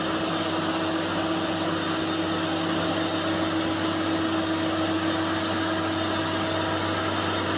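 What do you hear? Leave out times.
Cook's sawmill engine running steadily at a constant pitch, with no revving.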